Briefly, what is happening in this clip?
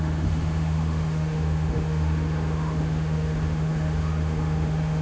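Motorboat engine running steadily at speed under the load of towing an inflatable tube, a constant low drone, with the rush of the churning wake behind it.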